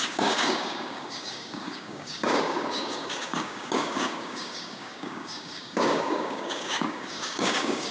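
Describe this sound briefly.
Tennis ball strikes and bounces echoing in a large indoor court hall.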